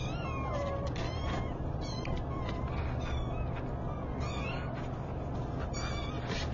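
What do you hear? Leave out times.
Young kittens mewing.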